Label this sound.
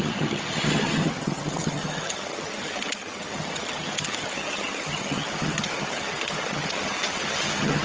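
tinder bundle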